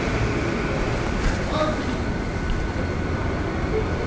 Istanbul, Besşiktaş, out of the noise - quiet details at night
The noise cannot be everywhere at the same time. At night streets can become surprisingly quiet. That can give you the chance to filter out some particular details: you hear the steps of a woman coming home, kids that are still awake, somebody vacuuming the living room and drainage water in the sewers.